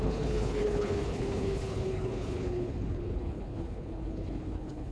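Automatic car wash heard from inside the car's cabin: a steady rush of water spray against the body and glass, easing off after about two and a half seconds. Under it a machine hum slowly falls in pitch.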